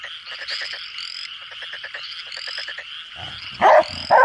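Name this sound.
frog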